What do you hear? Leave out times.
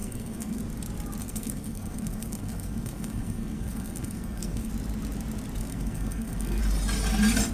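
Ardore gas pizza oven's burner hissing steadily, with a metal pizza peel scraping and clinking against the baking stone and oven mouth in several bursts while the pizza is turned.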